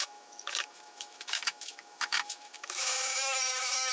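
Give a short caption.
Cordless drill spinning a wire cup brush against a small metal engine part.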